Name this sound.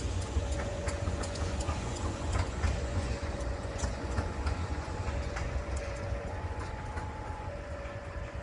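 locomotive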